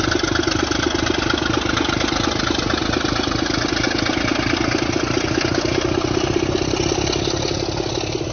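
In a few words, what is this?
diesel locomotive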